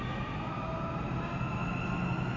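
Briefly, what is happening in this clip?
Siemens Inspiro metro train accelerating away from a station.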